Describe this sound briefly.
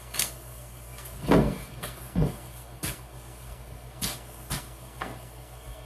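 A string of knocks and clatters as small objects are handled, set down and moved about on a worktable.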